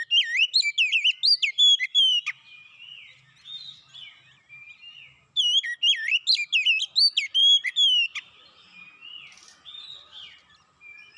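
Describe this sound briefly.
Oriental magpie-robin singing.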